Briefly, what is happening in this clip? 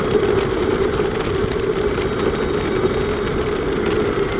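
On-board sound of a DevBot electric race car at speed: the electric drivetrain's whine rises and falls as the car accelerates and brakes through the corners, over a steady tyre and road rumble.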